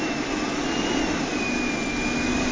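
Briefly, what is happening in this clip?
Twin electric ducted fans of a large RC airliner model running with a high whine, the pitch stepping up and down as the throttle changes.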